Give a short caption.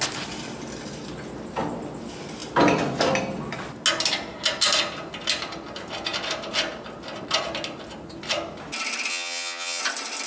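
Steel parts and hand tools knocking and clanking as a chassis is bolted to a rotisserie.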